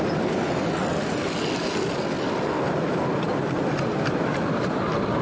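Wagons of a 5-inch-gauge miniature train rolling past close by, a steady rumble of wheels on rail. In the second half a quick run of sharp wheel clicks stands out, about four a second.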